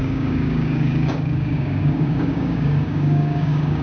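Steady low mechanical drone of a running motor, with a single sharp click about a second in.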